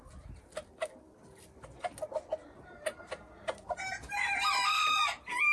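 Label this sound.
rooster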